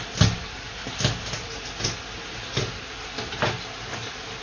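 A knife cutting food on a cutting board: about five separate, sharp knocks at uneven intervals.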